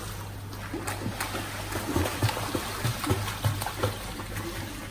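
Swimmers splashing as they swim freestyle in a pool: arm strokes and kicks churn the water in a run of irregular splashes.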